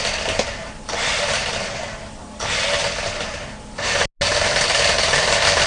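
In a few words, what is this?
RC car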